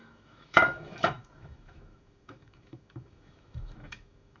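Sharp clicks and taps from handling an opened CB radio while unplugging its speaker lead from the board: two loud clicks about a second in, then a scatter of lighter ticks.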